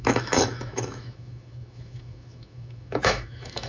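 Metal keys clinking as they are handled and set down on the bench mat: a few light clicks about half a second in, then one sharp metallic clink a little after three seconds.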